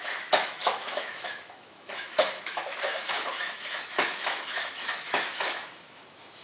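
Sony Aibo ERS-210 robot dog walking, its plastic feet and leg joints clicking and clattering on the floor in quick irregular steps, with a short pause about one and a half seconds in. It stops about five and a half seconds in.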